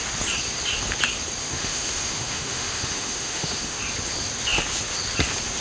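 Forest ambience: insects trilling steadily at a high pitch, with short high chirps coming a few at a time. A few soft knocks of footsteps on the path are also heard.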